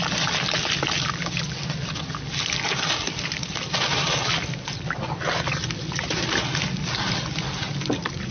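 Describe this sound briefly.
Soaked red dirt blocks crushed and crumbled by hand in a basin of muddy water: wet crunching and squishing, with splashes and trickling as crumbs and water drop back in.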